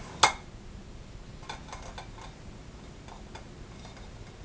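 Queso seco being grated on a metal box grater over a plate: a sharp knock of the grater about half a second in, then light, irregular strokes.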